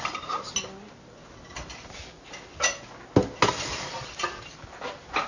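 Kitchen utensils and cookware clinking and knocking: scattered light clicks and clacks, with one sharper knock about three seconds in.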